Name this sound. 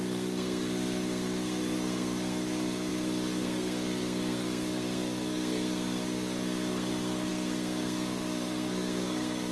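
air tool motor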